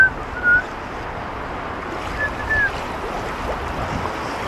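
A person whistling a few short notes of a tune that steps up and down in the first second, then two more notes about two and a half seconds in. Under it runs a steady rush of wind and surf.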